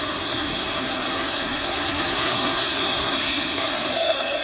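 Kent/Jet/Acer vertical milling machine running steadily, then switched off about three seconds in; the belt-driven spindle coasts down with a slowly falling whine.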